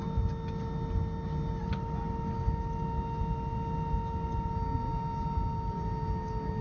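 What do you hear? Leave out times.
Cabin noise of an Airbus A319 taxiing: the steady low rumble of the jet engines at idle and the wheels rolling on the pavement, with a steady hum held throughout.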